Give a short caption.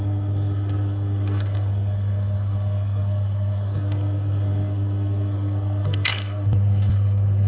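Light clicks of a brass case being handled on a metal tool.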